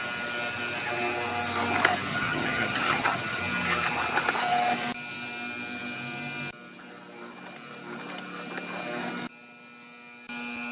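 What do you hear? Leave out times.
Scattered taps and knocks of wood being handled.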